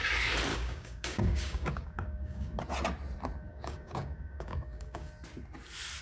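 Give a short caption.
Plastic interior door trim panel, the triangular mirror cover with its speaker grille, being handled and pressed into its clips: a run of irregular plastic clicks and knocks.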